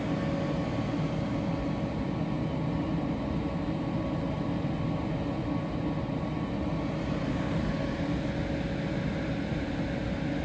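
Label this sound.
electric locomotive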